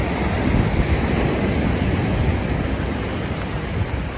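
Steady wash of sea surf and wind on a sandy beach, with no distinct events.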